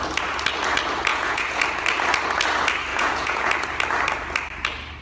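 Audience applauding in a hall, with one person's sharp claps close by, about three a second, over the crowd's clapping. The applause dies away near the end.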